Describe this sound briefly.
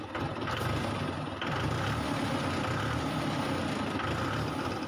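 Small electric motors and gear trains of home-made toy tractors running steadily, a constant high whine with fine rapid ticking.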